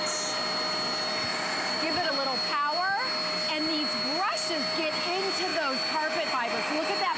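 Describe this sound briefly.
Hoover Spotless portable carpet spot cleaner running with a steady whine as its suction hand tool is worked back and forth over a stain on carpet, drawing up the cleaning solution.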